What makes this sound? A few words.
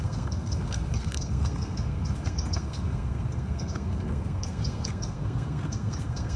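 bird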